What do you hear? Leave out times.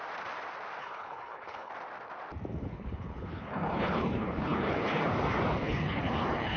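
Twin PD-8 turbofan engines of a Sukhoi Superjet 100 (SJ-100) running at takeoff thrust as the jet lifts off and climbs away overhead.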